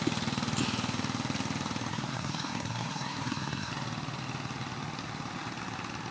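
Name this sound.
vehicle engine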